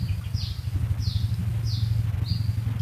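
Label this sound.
bird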